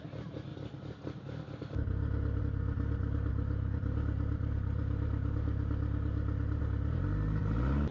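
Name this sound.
car engine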